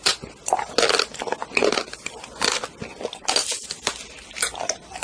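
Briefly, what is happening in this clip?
Bites into a chocolate-coated ice cream bar, the hard chocolate shell crackling and snapping, with chewing in between.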